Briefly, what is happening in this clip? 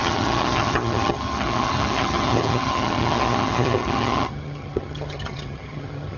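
Commercial kitchen sounds.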